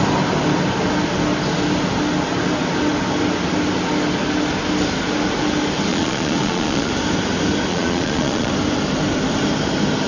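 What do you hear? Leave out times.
Electric motors and a centrifugal blower of an EPS wall-panel production line running steadily: a continuous machine drone with a few constant low tones.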